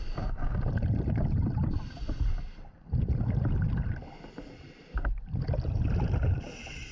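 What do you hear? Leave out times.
Scuba diver breathing through a regulator underwater.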